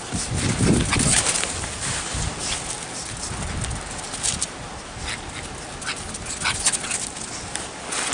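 A small dog's sounds as it runs about in snow, mixed with scattered short crunches and scuffs, loudest about a second in.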